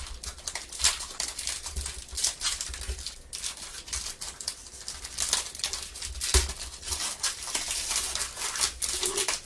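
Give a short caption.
A trading-card pack's foil wrapper being torn open and crinkled in gloved hands.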